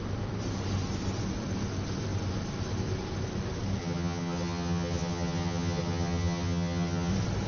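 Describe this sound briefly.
Steady low electric hum with a strong high hiss over it, from an electrostatic spray-painting line running: the booth's fans and electric motors.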